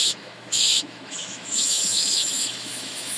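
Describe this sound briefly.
Small jeweler's gas torch hissing steadily while heating a sterling silver prong joint for soldering.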